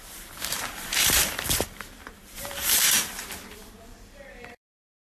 Sound 11 - shower curtain
curtain, metal, shower